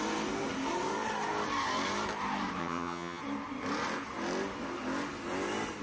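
Two drift cars sliding in tandem, engines revving up and down at high revs while their rear tyres screech and spin.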